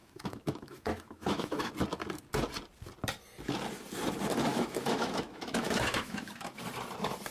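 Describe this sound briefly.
Scissors snipping a plastic security strap on a cardboard box.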